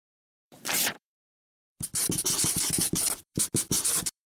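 Marker pen writing on paper: a run of quick scratchy strokes starting about two seconds in, a brief pause, then a few more strokes. A short soft noise comes about a second in.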